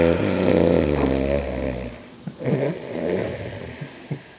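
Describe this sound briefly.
A man snoring loudly.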